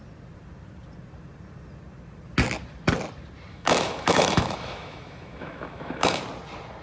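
Six sharp bangs at uneven intervals, each with a short echoing tail, over a steady low hum.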